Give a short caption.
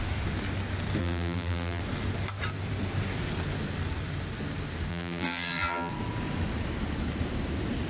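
Steak fajita meat, peppers and onions sizzling steadily on the steel top of a Camp Chef FTG600 flat-top griddle, with a metal spatula scraping and tapping on the griddle as the filling is scooped onto a tortilla.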